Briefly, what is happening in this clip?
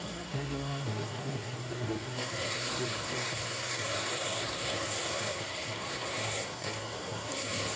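Bench grinder grinding a small piece of steel, a hand-made key blank held against the wheel.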